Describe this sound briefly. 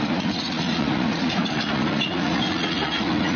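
Hitachi hydraulic crawler excavator's diesel engine running steadily under working load as it lifts and swings a steel pipe.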